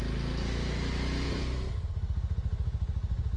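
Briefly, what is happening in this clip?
Small motorcycle engine pulling away and accelerating.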